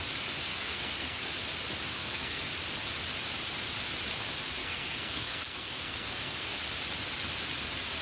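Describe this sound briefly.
Steady rain falling, an even hiss throughout.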